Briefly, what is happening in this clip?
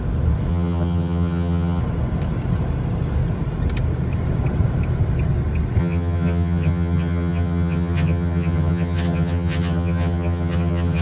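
Car driving slowly, its engine and tyre noise a steady low rumble heard from inside the cabin.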